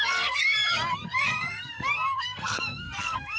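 A litter of rain-soaked newborn puppies squealing. High-pitched cries rise and fall rapidly, several a second, overlapping one another.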